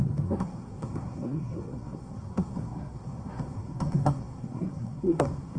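Computer keyboard keys clicking in scattered, irregular keystrokes as a command is typed, a few strikes louder than the rest, over steady low background noise.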